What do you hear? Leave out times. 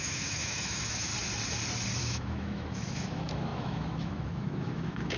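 Aerosol spray-paint can hissing in two sprays: a short burst, a brief pause.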